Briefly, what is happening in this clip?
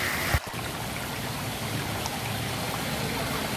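Steady outdoor background noise of street traffic.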